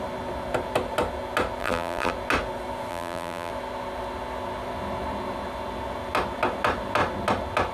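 A run of light, sharp taps on the aluminium DRO scale of a drill press knee, knocking it into line against dial test indicators: about eight taps getting louder, a pause of a few seconds, then about ten more. A steady hum runs underneath.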